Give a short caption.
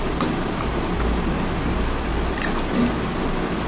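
Small stainless steel containers and lids clinking as they are handled and stacked: a handful of short sharp metallic clicks.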